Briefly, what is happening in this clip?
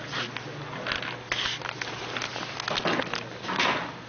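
Parallax SumoBot robots in a match on the sumo ring: irregular clicks, knocks and scuffs as the small wheeled robots bump and shove each other.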